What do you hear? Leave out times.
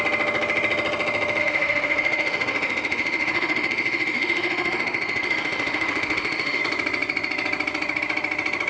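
Vertical knee milling machine decking the cast-iron deck of a 1927 Chevrolet engine block with a spindle-mounted cutter: a steady machining whine with cutting noise under it. The deck is warped like a taco, so the pass cleans up only its ends.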